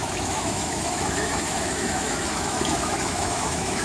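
Ornamental fountain's ring of arcing water jets splashing steadily into its basin.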